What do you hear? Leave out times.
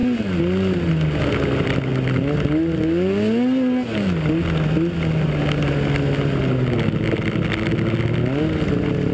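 Arctic Cat snowmobile engine heard from onboard under race throttle: its note repeatedly climbs and falls as the throttle is worked.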